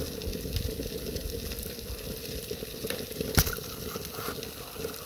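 Ghillie Kettle storm kettle heating water over a burning twig fire in its base: a steady low rumble and sizzle of water close to the boil, with the fire crackling and one sharp crack about three and a half seconds in.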